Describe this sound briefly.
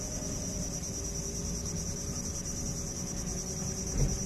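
Steady high-pitched insect chorus.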